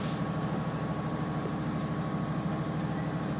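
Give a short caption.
Diesel railcar engine idling steadily, heard from inside the carriage, with an even low pulsing and a thin steady whine above it.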